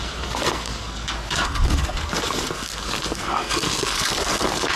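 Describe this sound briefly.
Glass bottles and aluminium cans clinking and knocking, with plastic bags rustling, as gloved hands rummage through a bin of rubbish.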